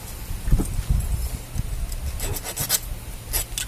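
Handling noise: a jacket sleeve brushing close by, then a quick cluster of light clicks and scrapes from about two seconds in as wire and a hand tool are handled on a wooden bench.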